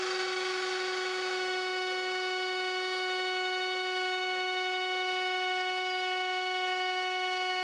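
Router running with a steady high whine, its bit cutting a spiral into a wooden ornament blank turning on the lathe, with a hiss of cutting under the whine.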